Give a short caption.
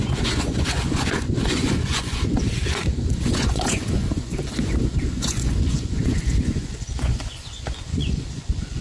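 A horse eating dried corn kernels off the ground, with irregular crunching as it chews. Wind rumbles on the microphone.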